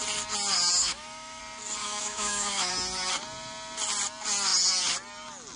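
Small handheld rotary tool whining as its bit scrubs the corroded brass contacts of a pinball lamp socket, in four loud scraping bursts. The motor pitch sags as the bit bites and falls away near the end.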